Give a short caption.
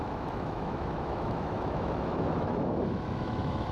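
Racing kart engine running hard, heard from on board the kart, its pitch rising and falling as the throttle is worked through the corners and straights.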